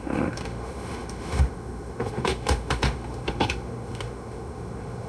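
Sharp plastic clicks and knocks from a white plug-in smart plug being handled and pushed into the test socket of a portable appliance tester. The clicks are irregular and bunched in the middle.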